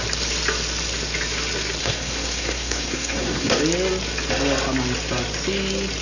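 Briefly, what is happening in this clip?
Eggs with onion and peppers sizzling steadily in an electric skillet. A slotted spatula scrapes and taps the pan as the eggs are stirred and turned, giving many small clicks over the frying.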